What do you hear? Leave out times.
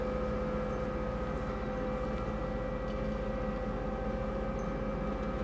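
MV Queen of Cumberland's engines and shipboard machinery running steadily, a constant drone with a few held humming notes.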